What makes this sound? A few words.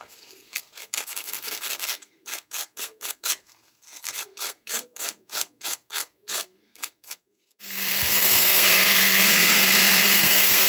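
filing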